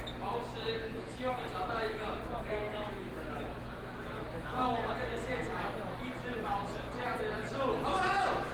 中正區幸福里, Taipei City - Walking through the site in protest
Walking through the site in protest, People and students occupied the Legislature
Binaural recordings
Taipei City, Taiwan, 19 March 2014, ~22:00